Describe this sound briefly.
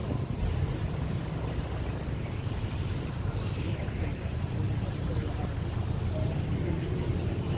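Road traffic on a busy city street: cars and pickup-truck taxis passing one after another at low speed, engines running under a steady hum, with several louder passes.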